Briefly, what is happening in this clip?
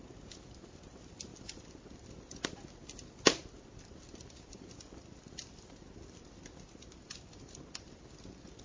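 Fireplace fire crackling: frequent small clicks over a soft hiss.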